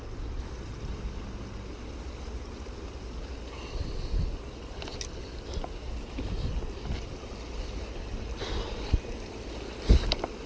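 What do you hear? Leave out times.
Footsteps and scuffs of someone clambering over riverbank rocks, with a few sharp knocks.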